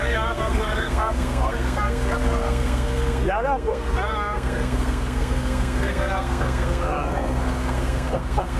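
A man talking, in a language the speech recogniser did not write down, over a steady low rumble of street traffic and wind on the microphone.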